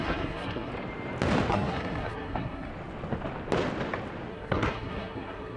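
Aerial firework shells bursting: a series of sharp bangs, roughly one a second and some in quick pairs, each trailing into a rolling echo and crackle.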